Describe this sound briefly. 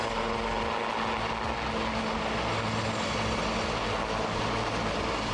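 Two Westland Lynx helicopters flying in formation: the steady noise of their rotors and turbine engines, holding even throughout.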